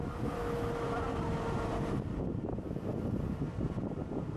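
Davit winch motor running with a steady whine, which cuts off about two seconds in as the rescue boat stops moving. After that, wind gusts buffet the microphone.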